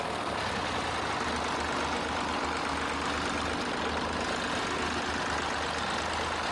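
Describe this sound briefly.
Vintage Fordson Dexta tractor's diesel engine running steadily while pulling a plough through the field.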